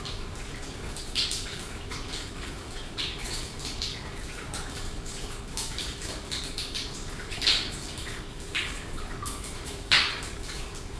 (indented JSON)
{
  "title": "stolzembourg, old copper mine, water dripping",
  "date": "2011-08-09 22:57:00",
  "description": "Inside a side drift of the mine tunnel. Water running from a higher level, which was former the way up to the shaft tower.\nStolzemburg, alte Kupfermine, tropfendes Wasser\nIn einem Seitengang des Minentunnels. Wasser rinnt von einem höherem Bereich, der einst den Weg hinauf zum Schachtturm bildete.\nStolzembourg, ancienne mine de cuivre, eau qui goutte\nA l’intérieur d’une galerie latérale du tunnel de la mine. De l’eau coule depuis le haut dans ce qui était le chemin vers le puits.\nProject - Klangraum Our - topographic field recordings, sound objects and social ambiences",
  "latitude": "49.97",
  "longitude": "6.16",
  "altitude": "285",
  "timezone": "Europe/Luxembourg"
}